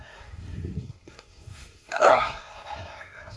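A man's short groaned "ugh" about halfway through, over a faint low rumble, with a few light clicks.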